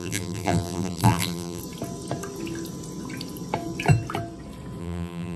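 A metal spoon knocking and clinking against containers while sour cream is spooned out: about six short knocks over five seconds, some with a brief ring, then only quiet room tone.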